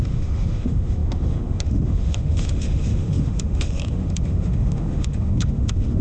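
Sharp, irregular clicking of a baitcasting reel being worked by hand, about two or three clicks a second, the reel running sticky and in need of cleaning. Steady wind rumble on the microphone underneath.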